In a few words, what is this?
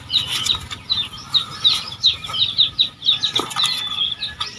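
bird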